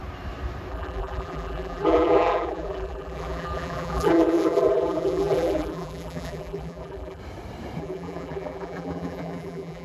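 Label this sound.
train horn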